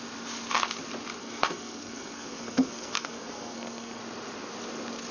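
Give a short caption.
A few short knocks on hollow plastic as a child climbs about inside a plastic play climber.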